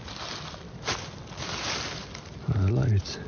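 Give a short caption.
Dry leaf mulch and compost rustling and crackling as hands rummage through a no-dig potato bed to pick out potatoes, in several irregular bursts with short pauses between.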